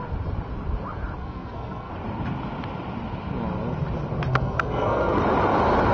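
Wind rumbling on the microphone over the wash of small waves on the beach, growing louder in the last second or two.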